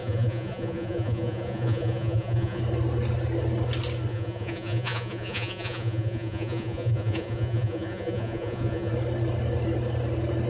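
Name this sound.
spatula and wok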